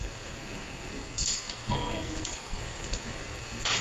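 A few faint, scattered computer mouse clicks over a low, steady background.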